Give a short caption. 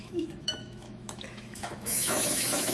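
A few sharp clinks of utensils against a dish.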